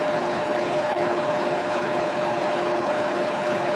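Radiator fans of a water-cooled PC, two San Ace 3,000 rpm fans, running at full speed: a steady rush of air with two faint steady tones over it.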